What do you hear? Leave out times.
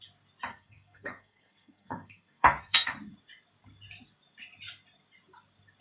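Pestle pounding garlic in a black stone mortar: irregular sharp knocks, some in quick runs of two or three.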